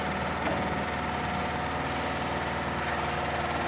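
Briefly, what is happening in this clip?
Heavy lorry's diesel engine running steadily to drive a truck-mounted hydraulic loader crane, with a few faint knocks.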